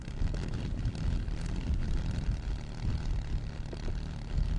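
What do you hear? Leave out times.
Wind buffeting the microphone.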